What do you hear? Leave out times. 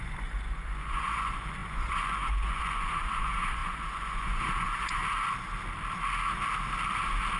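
Morewood Makulu downhill mountain bike rolling fast down a gravel forest road, heard from a helmet-mounted camera: a steady rolling rush of tyres and bike.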